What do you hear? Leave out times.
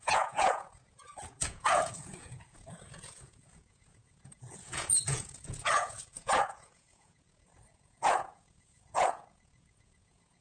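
Shetland sheepdog barking repeatedly at a door's mail slot.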